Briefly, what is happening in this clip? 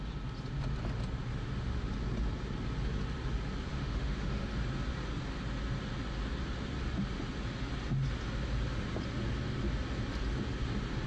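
Steady rushing, whirring noise from electrically powered equipment in the cabin of a Beechcraft Bonanza G36 with its electrical system on before engine start.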